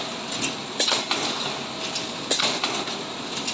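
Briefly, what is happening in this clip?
Horizontal flow wrap packaging machine running.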